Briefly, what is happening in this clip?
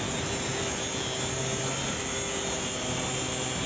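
Compact circular saw running and cutting through a wooden board.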